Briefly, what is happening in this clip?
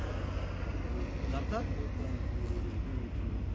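Highway traffic.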